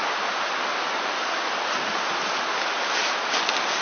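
Steady outdoor woodland background of leaves rustling in a light breeze, with a few faint rustles near the end.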